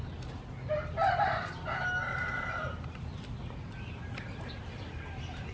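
A rooster crowing once, about half a second in, for about two seconds. Faint crisp snaps of lettuce leaves being picked from their stems.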